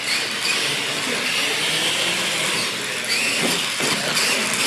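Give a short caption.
Electric R/C monster trucks racing, their motors and gears whining, the pitch rising and falling with the throttle over a steady hiss of noise.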